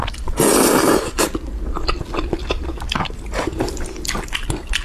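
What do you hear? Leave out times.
Close-miked eating of saucy noodles: a series of loud, wet slurps as strands are sucked up from the chopsticks, about seven in all, with wet chewing and smacking between them.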